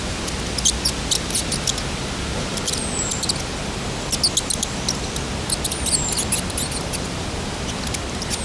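Mice squeaking faintly: clusters of short, very high-pitched squeaks and clicks, with a thin falling whistle recurring about every three seconds.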